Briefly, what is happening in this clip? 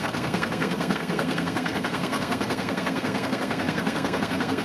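1911 Stanley Steamer under way on the road: its two-cylinder steam engine running with a fast, even beat under road and wind noise.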